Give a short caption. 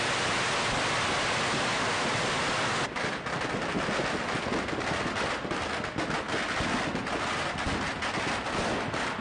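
A long barrage of Chinese New Year firecrackers and fireworks going off.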